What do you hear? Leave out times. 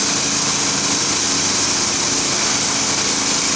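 Logmaster LM1 portable bandsaw mill running on its gasoline engine, the band blade sawing lengthwise through a pine log.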